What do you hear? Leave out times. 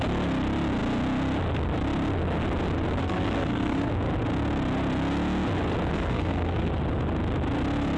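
Suzuki Z400 ATV engine, a single-cylinder four-stroke, running loud under changing throttle on a rough trail. Its pitch rises and falls as the rider works the throttle, heard from a helmet camera on the quad.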